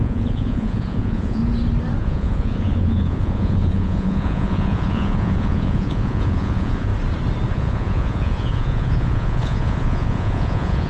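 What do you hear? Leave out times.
Car driving on a street: a steady engine hum under road and tyre noise.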